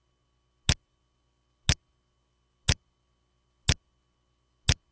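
Countdown leader ticks on a broadcast commercial slate: a short click once every second, in time with the countdown digits.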